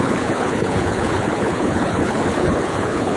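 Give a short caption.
Muddy floodwater of a swollen river rushing steadily over a shallow crossing.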